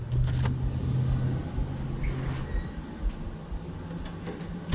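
A door being opened and someone stepping inside to fetch a cart: small clicks and handling noises over a steady low hum that fades out after two or three seconds, then one sharp knock near the end.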